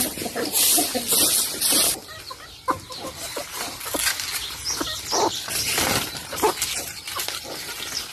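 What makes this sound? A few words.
chicken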